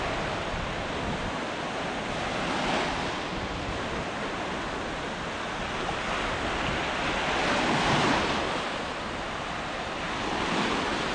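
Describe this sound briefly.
Sea surf washing onto the beach, with wind on the microphone; the wash swells louder a few times.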